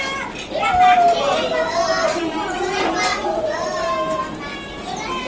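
Children's voices chattering and calling out in high voices.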